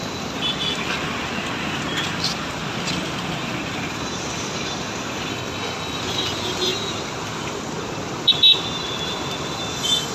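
Steady hum of city road traffic. About eight seconds in, two short, loud, high-pitched toots.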